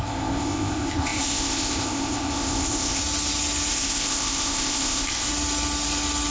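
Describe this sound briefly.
Pork chops sizzling on the hot plate of an electric indoor grill as they are laid on with tongs, the sizzle swelling and easing several times.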